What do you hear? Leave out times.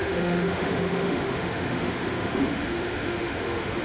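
A few sharp knocks and clatters of an empty bento box being handled and lifted off a table.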